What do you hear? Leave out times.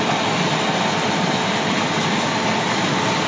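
John Deere 7720 Turbo combine harvesting corn: its diesel engine and threshing machinery run with a constant drone and a few steady tones.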